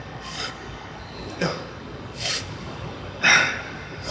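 A man breathing hard with short, sharp breaths, about one a second, in time with the reps of a barbell bent-over row; the one about three and a half seconds in is the loudest.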